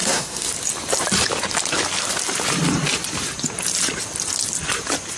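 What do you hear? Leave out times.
A few short, low grunts from lions among irregular crunching and rustling.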